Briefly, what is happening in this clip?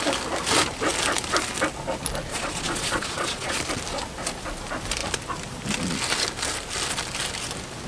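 Quick, rhythmic panting, like a dog's, close to the microphone.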